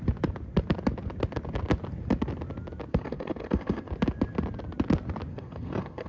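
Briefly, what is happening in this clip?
Aerial fireworks display: a rapid, unbroken barrage of shell bursts, sharp bangs and crackling.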